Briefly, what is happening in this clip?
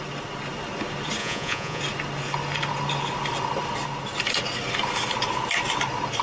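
Irregular small clicks and taps of plastic parts being handled: the plastic gears and black gearbox housing of a toy robot being fitted and pressed together.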